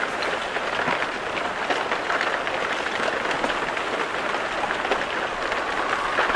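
Thin plates of fresh lake ice breaking and sliding over one another as a moving ice floe shoves them onto the shore and stacks them. It makes a dense, unbroken crackling and clinking: many small clicks over a continuous rush.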